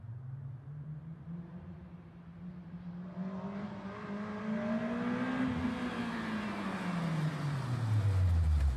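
Honda S2000 four-cylinder through a GReddy Supreme SP stainless dual-muffler cat-back exhaust, accelerating toward the listener. Its engine note climbs steadily to about five and a half seconds in, then the revs fall away as the car draws close, getting louder all the while and loudest just before the end.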